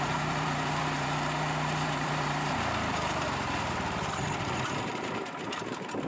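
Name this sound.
stump grinder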